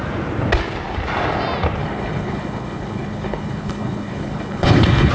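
Japanese aerial fireworks shells, 5-gō (about 15 cm), bursting overhead: a sharp bang about half a second in and a louder one near the end, each trailing off over a second or so.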